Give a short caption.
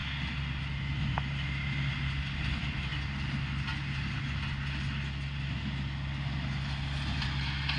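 Tractor engine running steadily while pulling a small square hay baler.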